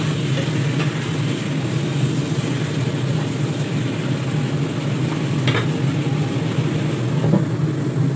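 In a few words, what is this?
kitchen faucet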